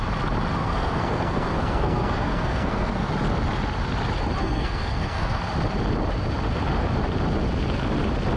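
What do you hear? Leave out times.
Motorcycle riding steadily along a dirt and gravel track: the engine runs at an even pace under a constant rush of wind on the microphone.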